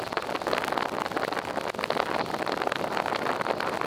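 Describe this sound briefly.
Steady rushing noise of strong wind, crackling on the microphone.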